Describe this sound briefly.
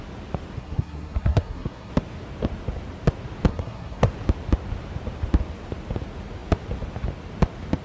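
Fireworks display.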